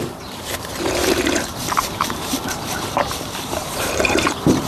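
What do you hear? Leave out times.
Slurping and gulping of cold noodle broth drunk straight from stainless steel bowls, with scattered light clicks and knocks of chopsticks and bowls.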